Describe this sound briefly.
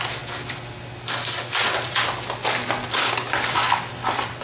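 Blue painter's tape with a paper pattern on it being peeled off a scroll-sawn wooden panel: irregular crackling and crinkling as the tape lifts and the paper tears. The tape has been on for a couple of days, so it comes off a little harder.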